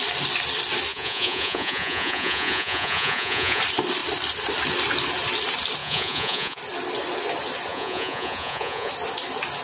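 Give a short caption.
Salmon steak sizzling in hot oil in a nonstick wok.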